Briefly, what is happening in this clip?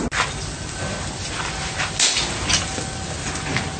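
Steady rush of a charcoal forge fire with scattered small crackles and clinks.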